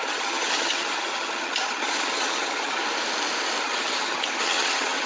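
Beef tripe (mino) sizzling on a wire grill mesh, a steady hiss, with three sharp clicks of metal tongs, the loudest about one and a half seconds in.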